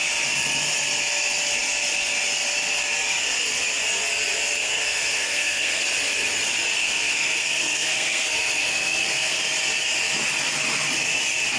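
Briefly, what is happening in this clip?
Small electric pressure washer running steadily, its motor and pump humming under the hiss of the water jet sprayed onto the air conditioner's plastic panels and the wet concrete floor.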